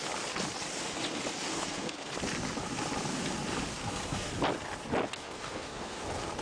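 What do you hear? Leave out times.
Wind rushing over the microphone of a camera carried down the slope by a snowboarder, mixed with the hiss and scrape of the snowboard's edges on snow.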